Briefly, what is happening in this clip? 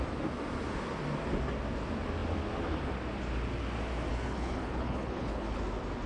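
Steady city street noise with vehicle traffic and a low rumble.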